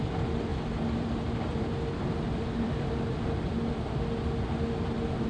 Steenokkerzeel, Belgien - Anthrophonies: Brussels Airport
On a fact-finding mission to Ghana in February, i made an overnight transit at Brussels International Airport and documented Anthrophony of the space.
Please listen with headphones for subtle details in the sound. Thank you.
Date: 15.02.2022.
Recording format: Binaural.
Recording gear: Soundman OKM II into ZOOM F4.
Vlaams-Brabant, Vlaanderen, België / Belgique / Belgien